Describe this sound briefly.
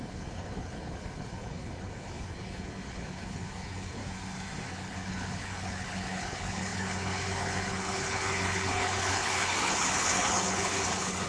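Kubota DC-70 rice combine harvester running under load as it cuts and threshes rice, with a steady low engine hum under the rush of the cutting and threshing works.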